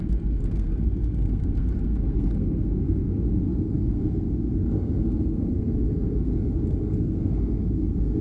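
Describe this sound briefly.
A steady, loud low rumble inside a jet airliner's cabin during the landing rollout, as the plane slows along the runway with its spoilers up.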